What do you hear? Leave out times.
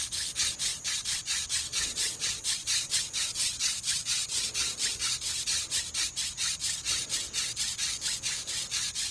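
Mullein hand-drill spindle spun back and forth between the palms in a wooden hearth board: a fast, even, rasping rub of wood on wood, the hands floating down the spindle as they drill.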